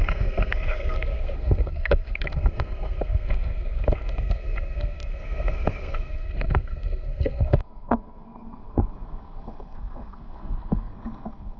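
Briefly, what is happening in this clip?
Water sloshing and gurgling around a camera held under the surface, with many small crackles and a low rumble.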